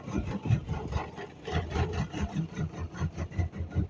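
Volkswagen Golf Mk1 engine coming to life. A low running sound sets in a little under two seconds in and settles into a fast, even pulsing at idle.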